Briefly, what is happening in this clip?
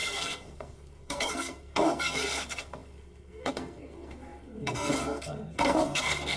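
Slotted spatula stirring and scraping chicken pieces in thick masala against the side of a metal pot, in irregular strokes, over a light sizzle of the masala frying in oil.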